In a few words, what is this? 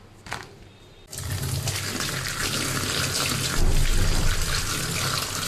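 water tap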